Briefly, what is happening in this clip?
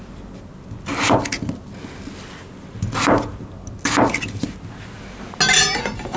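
Chef's knife chopping a peeled raw potato into chunks on a bamboo cutting board.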